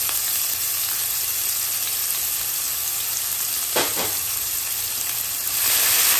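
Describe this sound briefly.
Freshly added chopped onions sizzling in hot oil in an aluminium pot, a steady frying hiss.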